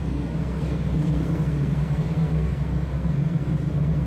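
Steady low mechanical hum that holds unchanged throughout, with a faint even hiss above it.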